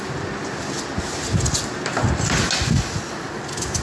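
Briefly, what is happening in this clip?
A small knife cuts wedges from an onion held in the hand, making repeated short crisp cuts and clicks as the pieces drop onto tomatoes in a metal baking tray.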